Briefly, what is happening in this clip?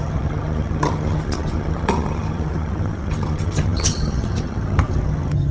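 Tennis rally.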